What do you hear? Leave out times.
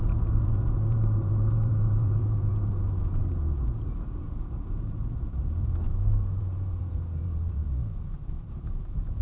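Car engine and road rumble heard from inside the cabin.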